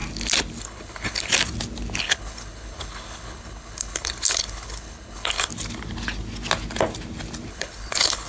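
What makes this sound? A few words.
slime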